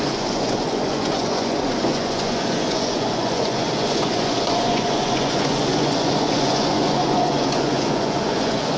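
Steady engine and road noise of a car, heard from inside the cabin while driving, with a couple of small knocks about halfway through and near the end.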